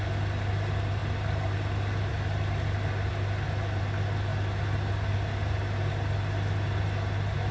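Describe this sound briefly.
Beko WX84243OW front-loading washing machine running a wash: a steady, unchanging low hum with a constant rushing noise over it.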